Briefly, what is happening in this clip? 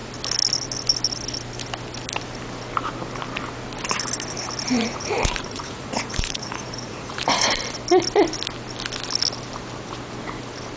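Infant mouthing and chewing on a plush toy: soft wet mouth sounds, breathy sniffs and clicks in short bursts.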